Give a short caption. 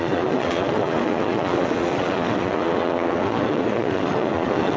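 Freight train cars, boxcars and empty rack flatcars, rolling past: a steady rumble of steel wheels on the rails with clicks over the rail joints.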